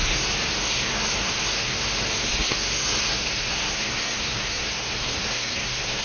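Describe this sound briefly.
WashTec SoftCare 2 Pro rollover car wash spraying water over a car as its gantry travels, a steady rushing hiss.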